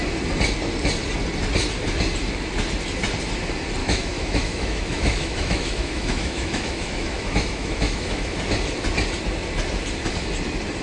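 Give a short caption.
Passenger train coaches rolling past at speed: a steady rumble of wheels on rail with repeated clicks over the rail joints.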